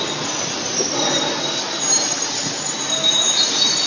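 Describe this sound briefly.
Steam-hauled passenger train moving slowly, its carriage wheels squealing in high, wavering tones over the rumble of the train.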